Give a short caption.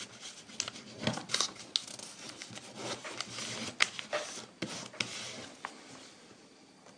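Kraft paper being folded and creased by hand.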